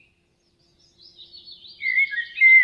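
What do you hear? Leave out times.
Birds chirping in short clustered bursts over a steady hiss of outdoor background noise.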